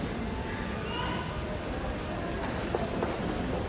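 Live Kathak accompaniment: tabla strokes and the dancers' footwork on a wooden floor making a rhythmic knocking, with a voice over a steady low rumble.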